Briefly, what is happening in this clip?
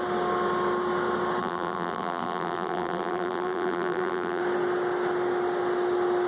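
Valmet 603S feller buncher's diesel engine running steadily under load as the machine drives and turns on gravel, with a constant whine over it.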